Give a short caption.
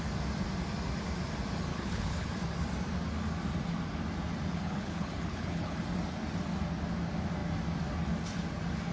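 Steady low roar of the gas burners and blowers of a glassblowing studio, with a hand-held gas torch playing its flame on a black glass cane.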